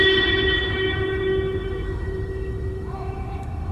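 The lingering echo of a long held note of Quran recitation dying away in a huge domed mosque hall. It fades steadily over about three seconds into a low, steady room rumble.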